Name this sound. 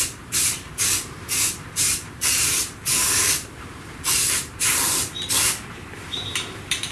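spray can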